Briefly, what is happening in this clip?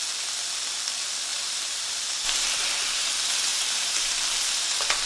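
Thin-sliced LA-style beef short ribs sizzling on a hot electric grill pan, a steady frying hiss.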